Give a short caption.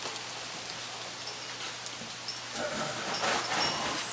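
Raccoons eating sunflower seeds off a wooden deck: scattered crunching clicks and light knocks from shells and paws.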